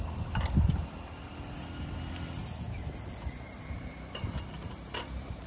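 Steady high insect trilling, with knocks and clicks as a roll-up slatted camp table top is picked up and laid onto a folding table frame; the loudest knock comes about half a second in.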